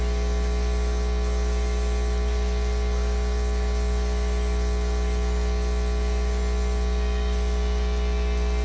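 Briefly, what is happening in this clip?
Steady electrical mains hum, low and strong, with a buzz of many fixed tones stacked above it and a faint static hiss. It does not change.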